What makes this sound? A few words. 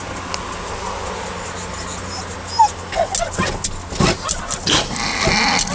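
dog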